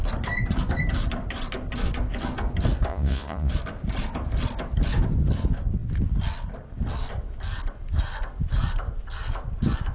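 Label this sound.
ratchet drive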